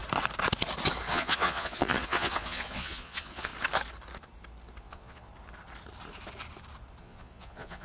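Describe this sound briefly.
Cardboard firework box and small paper-wrapped cone fountain handled in the fingers.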